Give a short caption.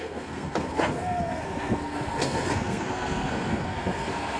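Heavy machinery running with a dense, steady rumble.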